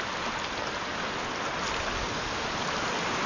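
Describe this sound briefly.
Sea water lapping and sloshing around a sea kayak and washing over the rocks close by, with wind on the microphone.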